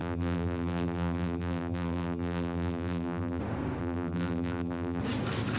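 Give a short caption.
A paintbrush dabbing and brushing brown paint onto crumpled paper towel glued over a cabinet.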